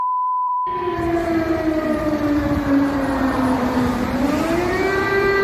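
A censor bleep for about a second, then an air-raid siren wailing: its pitch sinks slowly, rises again about three and a half seconds in, and then holds steady.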